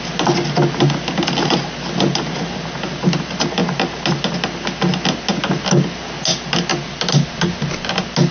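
Light, scattered clicks and taps of a hex key turning an M3 cap screw into a scale model's wheel hub mount, with fingers handling the part; one sharper click about six and a half seconds in.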